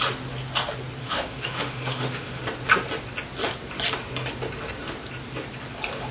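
Close-miked eating: faint, irregular wet clicks and smacks of chewing, with a fork working through spaghetti, over a low steady hum.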